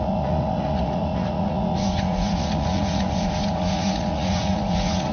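A gloved hand rubs back and forth across the cold plate of a mini liquid nitrogen screen-separator freezer, in quick repeated strokes of about three a second that start about one and a half seconds in. Under it the running freezer hums steadily.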